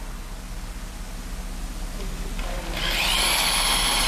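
Electric drill boring a hole through a steel frame bracket and frame rail, starting about three seconds in with a high whine. Before that there is only a low steady hum.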